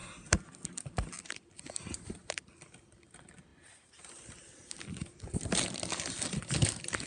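Crinkling and rustling close to the microphone, as something is handled by the phone: scattered sharp crackles at first, a quieter spell, then a denser rustle over the last two or three seconds.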